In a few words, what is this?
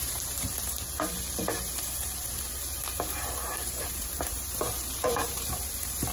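frying onions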